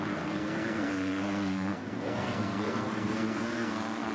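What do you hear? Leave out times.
MX2 motocross bikes' engines revving hard on the track, the pitch climbing and dropping again and again as the riders accelerate and back off.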